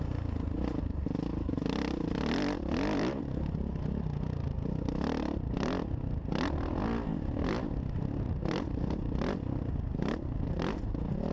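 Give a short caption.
Kawasaki KX450F dirt bike's single-cylinder four-stroke engine running under riding load, its revs rising and falling, with many short knocks and clatter from the bike over the rough trail.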